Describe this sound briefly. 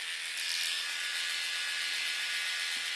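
Cordless electric dog clippers running steadily as they clip the hair on a poodle's face.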